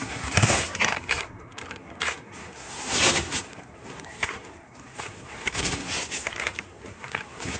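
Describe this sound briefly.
Clothing rubbing and scraping against a phone's microphone carried in a pocket, with irregular knocks and scuffs.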